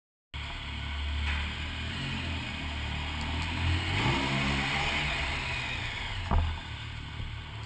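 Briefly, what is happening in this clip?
Triumph Sprint GT motorcycle's three-cylinder engine running at walking pace, heard from a helmet camera, its pitch falling as the bike slows.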